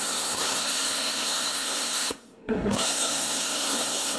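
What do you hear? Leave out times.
Handheld plasma cutter cutting through a rusty steel bar grate.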